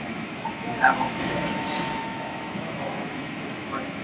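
Indistinct background voices and room noise, with one sharp knock about a second in and a faint thin steady tone lasting about two seconds.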